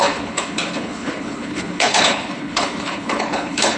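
Screwdriver turning out a screw in the rear of a steel desktop PC case: light metallic clicks and ticks, unevenly spaced, about eight in all.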